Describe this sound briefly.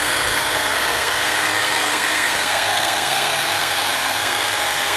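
Cordless DEKTON battery chainsaw cutting through a thick log, its electric motor and chain whining continuously as the chain chews through the wood.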